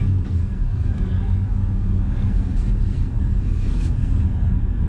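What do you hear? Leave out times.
Steady low rumble of a car's engine and tyres heard from inside the cabin while it drives slowly on snowy streets, with faint voices at times.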